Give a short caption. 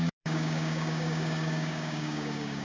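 UAZ Patriot off-roader's engine revving hard as it pushes through a deep mud bog.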